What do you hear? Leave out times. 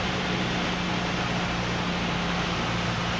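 Cessna 172's piston engine and propeller running steadily in flight, heard inside the cabin as a constant drone under a rush of air noise.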